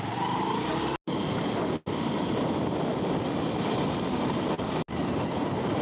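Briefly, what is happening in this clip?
Wind and road noise rushing over a handlebar-mounted phone on a moving motorcycle, a steady loud rush.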